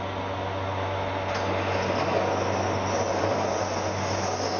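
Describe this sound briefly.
Nozzle-type external vacuum packing machine running: its vacuum pump hums steadily while it draws air out of a foil bag held on the nozzle.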